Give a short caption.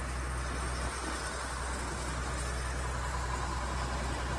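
Case IH 2388 combine running steadily.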